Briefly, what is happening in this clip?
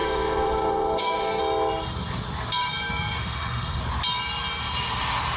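Southern Railway 630 steam locomotive.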